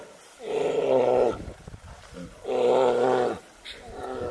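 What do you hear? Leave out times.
Brown bear sows roaring at each other in a fight.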